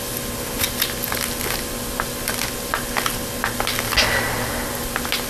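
Glue stick rubbed over paper: faint scattered ticks and rustles as the paper shifts, with one sharper tap about four seconds in.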